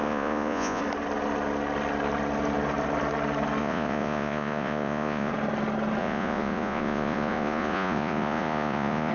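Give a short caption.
Light single-rotor helicopter flying low overhead, its rotor and engine running steadily.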